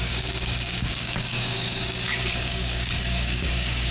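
Sheepshead fillets sizzling steadily in olive oil in a cast iron skillet, with a few light clicks and scrapes of a spatula turning them.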